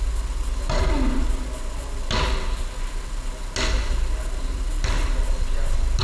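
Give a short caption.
A footvolley ball being struck by players during a rally.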